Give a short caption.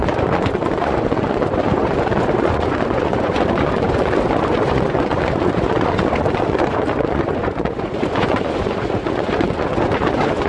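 Steady wind rushing over the microphone on the open deck of a passenger ferry under way, mixed with the ferry's even running noise.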